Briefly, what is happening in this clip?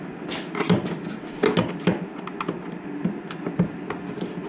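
Screwdriver turning the screws of a motorcycle's plastic airbox lid: scattered small clicks, taps and scrapes of metal on plastic.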